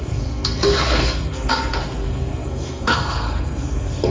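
Metal ladle stirring in a stainless steel mixing bowl, scraping and clinking against its side about five times. The loudest clink comes about three seconds in and rings briefly.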